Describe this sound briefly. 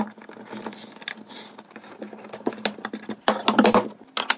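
A power drill runs in several short bursts, boring holes into a clamped wood piece.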